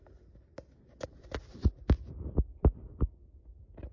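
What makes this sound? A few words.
knocks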